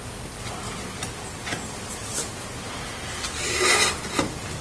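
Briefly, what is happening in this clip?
Small pieces of eastern red cedar handled and shifted on a wooden workbench.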